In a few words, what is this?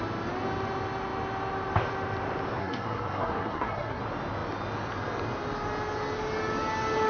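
model aircraft motor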